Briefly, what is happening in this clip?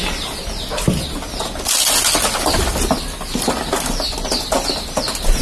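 Racing pigeons cooing, with several short bursts of wing flapping spread through.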